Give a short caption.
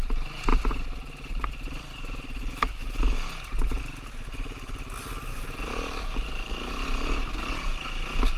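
Enduro dirt bike's engine running and revving over rough trail, with sharp knocks and clatter from the bike over rocks and roots.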